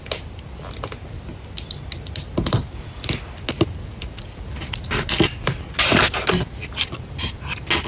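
Tiny plastic micro building bricks clicking and tapping as they are pressed together and picked from a pile on a desk: irregular small clicks, a few louder snaps among them.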